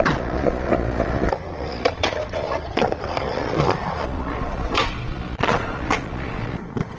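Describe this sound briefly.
Skateboard wheels rolling on concrete, broken again and again by the sharp pop of the board's tail and the clack of landings as the skater does flip tricks.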